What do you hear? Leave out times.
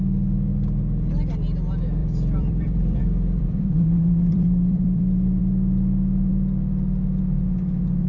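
Lamborghini engine heard from inside the cabin while driving, its pitch rising and falling several times as the car speeds up and eases off, over a steady low road rumble.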